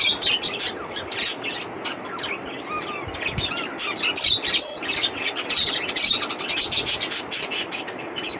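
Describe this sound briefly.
Pet parrots in an aviary, budgerigars and a cockatiel, chirping: many quick, high chirps in rapid clusters.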